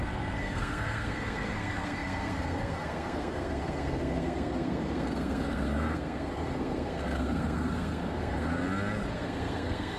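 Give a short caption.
Several dirt kart engines racing, their pitch rising and falling over and over as they rev up and back off.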